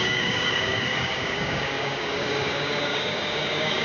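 Class 350 Desiro electric multiple unit passing close by at speed: a steady rush of wheels on rail with a steady high whine over it.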